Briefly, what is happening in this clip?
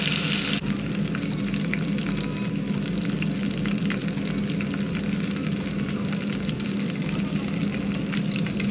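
Quail deep-frying in a pot of hot oil: steady bubbling and sizzling over a low hum.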